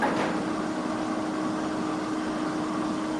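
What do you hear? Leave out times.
Steady hum of a commercial kitchen exhaust hood fan.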